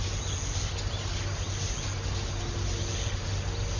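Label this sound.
insect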